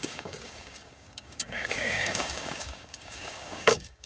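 Handling noise as a muskrat spring-clip trap is worked in gloved hands, ending in two sharp clicks about half a second apart near the end as the trap is reset.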